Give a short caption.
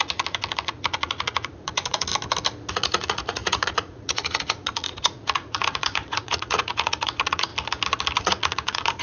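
Royal Kludge RK84 mechanical keyboards being typed on fast.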